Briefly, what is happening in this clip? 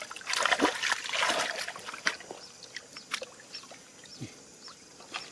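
Hands splashing and sloshing through shallow muddy water, with dribbling and sharp little splashes as fish are grabbed and tossed out.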